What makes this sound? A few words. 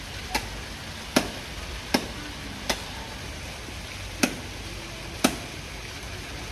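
knocking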